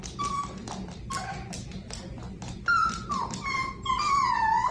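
Chihuahua whining: a couple of short high-pitched whines, then longer, louder whines in the second half, the last one sliding down in pitch. Faint clicks come in between.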